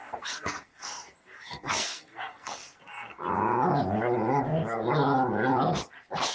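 English springer spaniel 'talking': one long, wavering, growly groan of about two and a half seconds starting near the middle, the loudest sound here, with a few short sharp huffs or scuffles before and after it as the dog rolls on its back on the carpet.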